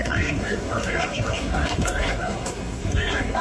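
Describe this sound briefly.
Muscovy ducklings and young turkeys peeping while they feed.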